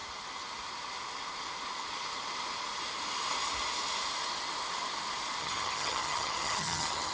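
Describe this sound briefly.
Whitewater rapid rushing steadily, heard from a kayak in the current.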